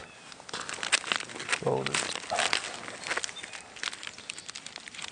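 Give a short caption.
Gloved hands handling a foil-wrapped insulated bottle and a cooking pot: irregular crinkling of the foil sleeve and rustling of jacket fabric, with scattered clicks and knocks.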